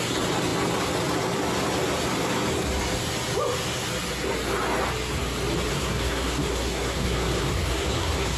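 Self-service dog wash station's dryer blowing air steadily through its corrugated hose, a constant hiss.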